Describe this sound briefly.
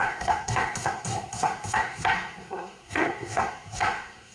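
Kitchen knife chopping a red onion on a wooden cutting board.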